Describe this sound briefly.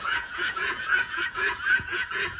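Chickens and other birds calling.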